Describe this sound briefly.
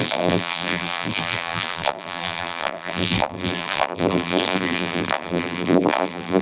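Chopping on wood: about nine sharp, irregularly spaced strikes over rustling handling noise.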